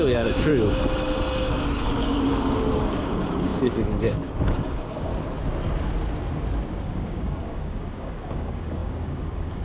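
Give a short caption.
Cake Kalk& electric motorcycle running along city streets: a pitched motor whine over wind and road rumble.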